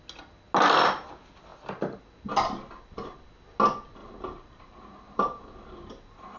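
Metal clanks from a cast-iron pitcher pump: one loud clank about half a second in, then several lighter ringing clunks, about one every second or so, as the piston rod is worked up and down in the bore. The rod is being pumped to test suction in the freshly honed, oiled cylinder.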